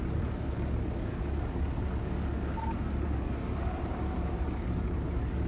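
Fire truck engine running steadily, a constant low rumble. A brief faint beep comes about two and a half seconds in.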